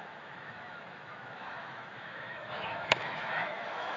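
Baseball stadium crowd, a steady mix of voices and shouts that grows louder, with a single sharp crack about three seconds in as the pitch that brings the count full is struck or caught.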